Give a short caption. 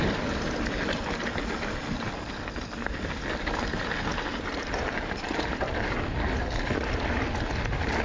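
Enduro mountain bike ridden down a dirt trail: heavy wind buffeting the camera microphone over steady tyre rumble, with scattered sharp clicks and knocks as the bike runs over rough ground.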